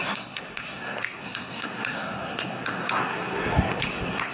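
A series of sharp, irregularly spaced clicks, about a dozen in under five seconds, over a faint steady hiss, with one dull low thud just before the four-second mark.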